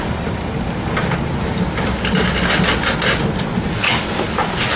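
Irregular light clicks and taps of a nut, bolt and hands knocking against the scooter's frame and plastic body while the nut is started by hand on the rear shock mounting bolt. A small cluster of clicks comes a little past halfway, with a sharper click about four seconds in.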